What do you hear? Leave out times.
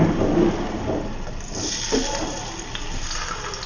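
Boiled potato halves sizzling and crackling in hot oil in a frying pan, as the last ones are set down.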